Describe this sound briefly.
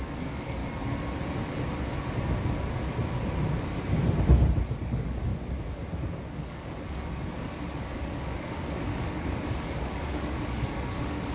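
Munich U-Bahn train running through a tunnel, heard from inside the car.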